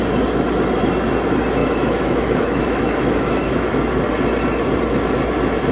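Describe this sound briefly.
Steady diesel-style engine idle from the radio-controlled model truck and CAT hydraulic excavator, with an even low pulse.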